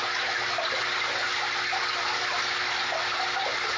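Steady running and splashing of aquarium water from the tank's filtration, with a faint steady hum underneath.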